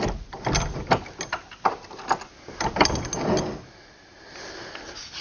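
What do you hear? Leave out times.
Irwin swivel bench vise being unlocked and turned on its base.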